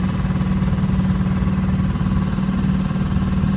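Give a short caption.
Boat's outboard motor running at a steady speed, an even hum.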